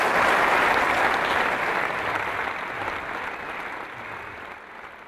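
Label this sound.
applause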